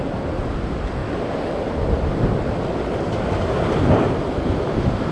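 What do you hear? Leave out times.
Ocean surf washing and breaking over a rock platform, with wind buffeting the microphone in a steady low rumble; the wash swells louder several times as waves come in.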